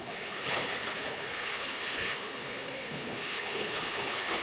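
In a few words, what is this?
milking parlour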